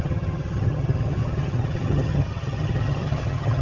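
Small motorbike engine running with a steady low beat as it rides along, easing off and getting quieter about two and a half seconds in.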